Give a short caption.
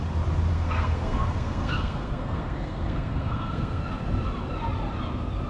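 Street traffic rumbling low and steady on a town high street.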